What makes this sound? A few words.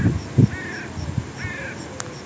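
bird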